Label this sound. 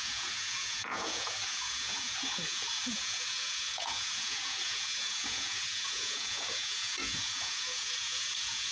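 ladle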